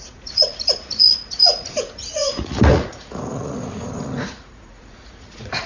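German Shorthaired Pointer whining in a series of short falling whimpers, then one loud sudden sound about two and a half seconds in. A low, steady hum-like growl follows for about a second: the dog's 'humming' talk.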